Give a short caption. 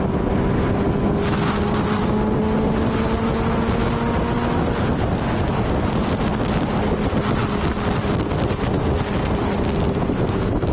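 Heavy wind buffeting on the microphone of a Kawasaki Ninja ZX-10R riding at road speed, with the bike's inline-four engine running underneath.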